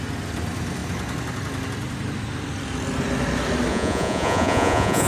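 Steady city road traffic: motorbikes and auto-rickshaws running past. A held tone at several pitches fades in and grows louder near the end.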